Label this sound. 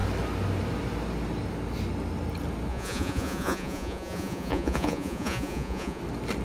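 chopsticks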